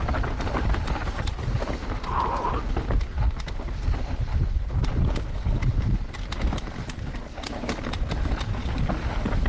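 Full-suspension mountain bike descending a dirt and rock singletrack, heard from a camera mounted on the rider: a low rumble of wind buffeting and tyres rolling over the ground, with frequent clicks and rattles from the bike over bumps.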